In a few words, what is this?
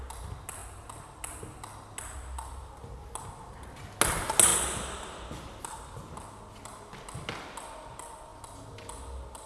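table tennis ball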